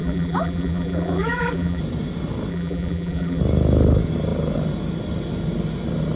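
Domestic cat giving a short chirp and then a meow that rises and holds, about a second in. About three and a half seconds in comes a brief, louder rustle as the cat shifts under the hand. A steady low hum runs underneath.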